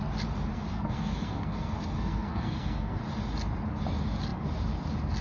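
Steady low outdoor rumble, with soft scuffs about every half-second to second from footsteps of someone walking.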